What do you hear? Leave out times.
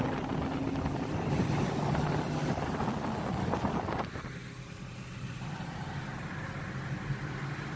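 Car engine running steadily.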